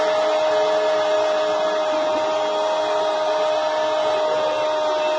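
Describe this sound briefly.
Football commentator's goal cry.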